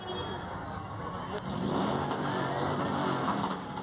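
A parade car's engine running close by over the chatter of a dense crowd, a little louder from about two seconds in.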